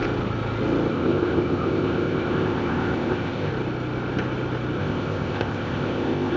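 Honda ADV 160 scooter's single-cylinder engine running steadily while riding, a low even hum over a steady rush of noise.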